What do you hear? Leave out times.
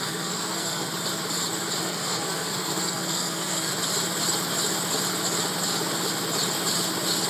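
Diesel mini combine harvester running steadily as it cuts and threshes grain, growing louder as it comes closer.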